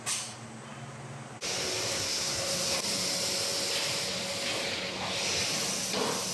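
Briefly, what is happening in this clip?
Haitian injection moulding machine running.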